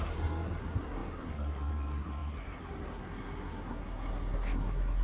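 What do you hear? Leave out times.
Road traffic in a village street.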